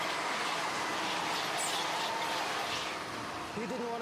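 A bus running, with steady engine and road noise and a faint wavering whine. A voice begins just before the end.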